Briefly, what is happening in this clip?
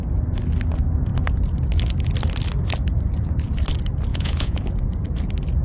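Close handling noise: rustling and crackling over a steady low rumble, with a few sharp clicks.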